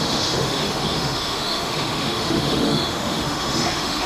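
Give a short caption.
Black-collared starling giving short, sharp, falling whistles.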